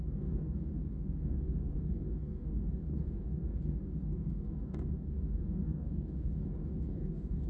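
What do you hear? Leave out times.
Steady low rumble in the cabin of an Airbus A319 taxiing after landing, its CFM56 engines running at taxi power along with the rumble of the rolling gear.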